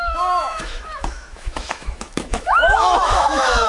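High-pitched shrieking and laughing voices of teenagers. A loud, sustained shriek comes in the last second or so as a girl is hit by the ball.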